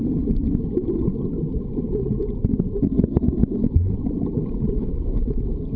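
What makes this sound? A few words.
underwater noise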